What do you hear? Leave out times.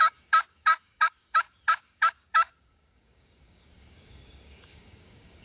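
Turkey calling.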